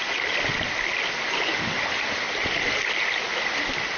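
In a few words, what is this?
river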